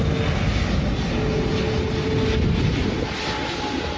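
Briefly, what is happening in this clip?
Boeing 777 twin-jet airliner flying low past on final approach.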